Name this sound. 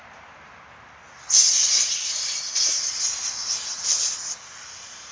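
CO2 cartridge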